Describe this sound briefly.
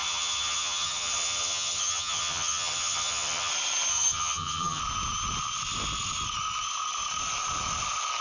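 Cordless battery mini chainsaw running as it cuts into a log, a steady high whine.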